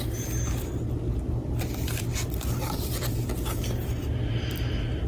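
Trading cards being flipped one at a time through a hand-held stack: faint scattered clicks and light scraping of card stock, over a steady low hum.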